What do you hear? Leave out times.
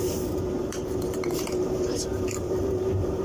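A metal teaspoon clicking and scraping against a small bowl while scooping out spice powder: a handful of light, sharp clicks over a faint steady hum.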